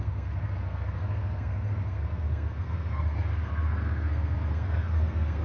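Monster truck engines running in the arena, a deep, steady rumble that grows slightly louder.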